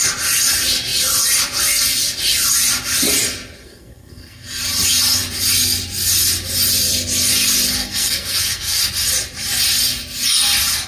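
An 8-inch sharpening stone rubbed back and forth by hand along the cast-iron ways of a Monarch lathe bed, stoning down raised burrs and nicks. The scraping comes in strokes a little under two a second, stops briefly about three and a half seconds in, and then resumes.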